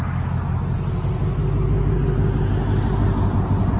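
2021 Ford Mustang Mach 1's 5.0 L V8 idling steadily with its active exhaust valves closed, a low even idle from the quad tailpipes.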